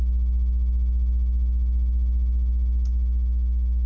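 Loud, steady low electrical hum with a stack of evenly spaced overtones, unchanging throughout, and one faint click about three seconds in.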